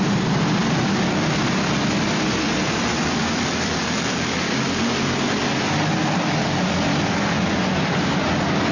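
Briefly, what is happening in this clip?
A pack of racing karts' small engines running together around an indoor track, a steady, dense drone with no let-up.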